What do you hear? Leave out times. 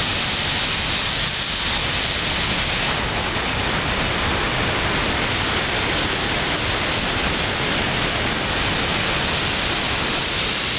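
Grex Tritium TS airbrush with a 0.5mm nozzle spraying thinned acrylic paint at 20 psi.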